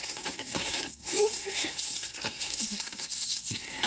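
Shell and bead necklaces clicking and rattling against each other as gloved hands sort through a tangle of them, with light crinkling throughout. A couple of brief murmured hums from a person come about one and a half seconds in and again about three seconds in.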